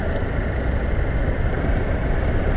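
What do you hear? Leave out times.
Motorcycle engine running as the bike rides along an unpaved dirt road, over a steady rush of noise.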